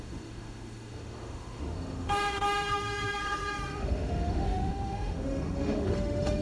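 A knock at the start, then a New York City subway train sounds its horn for a little under two seconds. Its traction motors then whine, rising in pitch in steps as the train accelerates over a steady rumble.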